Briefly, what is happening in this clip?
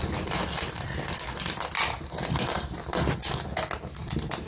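Armagnac burning over browned wood-pigeon halves in a cast-iron casserole during a flambé: soft, irregular crackling and sizzling.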